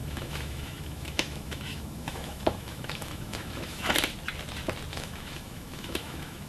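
Handling noises from fitting the plastic car enclosure and its fan: scattered small clicks and crinkles, with one louder rustle about four seconds in, over a steady low hum.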